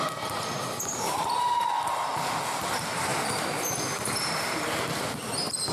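A basketball bounced on a hardwood gym floor in irregular dribbles, with sneakers squeaking and the echo of a large hall.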